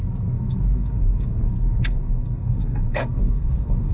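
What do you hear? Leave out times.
Car driving: a steady low rumble of road and engine noise.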